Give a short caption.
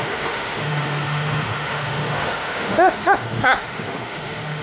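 Model trains running on a layout: a bare steam-locomotive chassis and a string of freight cars rolling over the track, giving a steady rumble with a low motor hum.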